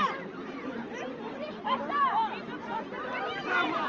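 Overlapping shouts and chatter from several voices, many of them high children's voices, with no clear words.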